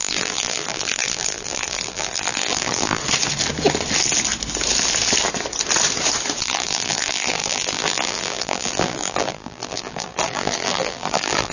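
Clear plastic shrink-wrap being torn and peeled off a cardboard trading-card box, crinkling and crackling. It thins out about nine seconds in, with one last burst of crinkling near the end.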